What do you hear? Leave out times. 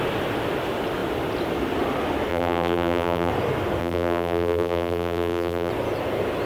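Airplane engine noise: a steady rushing sound, strongest in the low middle range, holding level without a clear rise or fall.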